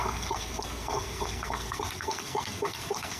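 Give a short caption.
Fox eating egg from an enamel bowl.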